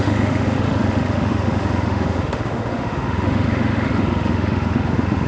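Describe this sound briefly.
Honda CB500F's parallel-twin engine on its stock exhaust, heard from on board while riding at a steady pace.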